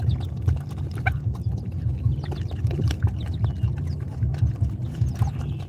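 Several puppies lapping and slurping wet food from a basin, a fast, steady run of wet smacking sounds.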